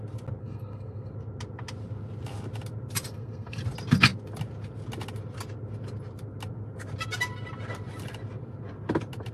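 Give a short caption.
Car cabin with the engine idling, a steady low hum, broken by scattered clicks, taps and rattles of things being handled.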